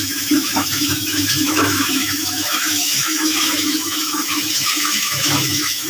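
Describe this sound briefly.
Water running steadily, with small splashes and dribbles throughout.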